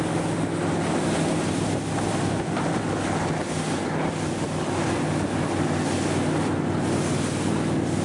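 A powerboat's 460 cubic-inch Ford big-block V8 running steadily at speed, with heavy wind noise on the microphone and rushing water from the hull.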